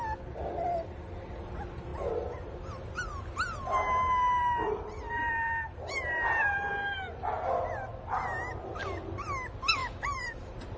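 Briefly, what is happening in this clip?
Pinscher puppy crying: many short, high-pitched whimpers and yelps that slide down in pitch, coming in quick runs one after another. The crying is taken by its owner as the puppy missing its mother.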